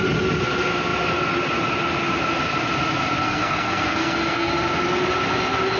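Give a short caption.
A Busan Metro Line 1 electric train pulls out of the station.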